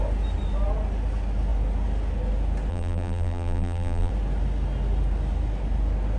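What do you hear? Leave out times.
Steady low background rumble of machinery or traffic.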